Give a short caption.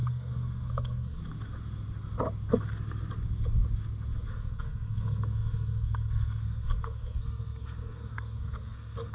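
Crickets chirping steadily in a fast, even pulse.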